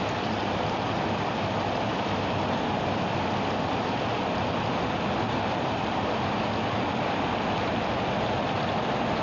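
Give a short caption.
Steady rushing of water pouring through a spillway into a pool, an even noise that does not change.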